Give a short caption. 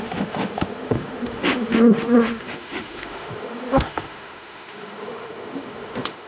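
Honey bees buzzing steadily in a humming swarm around an opened Langstroth hive, disturbed by the box being opened.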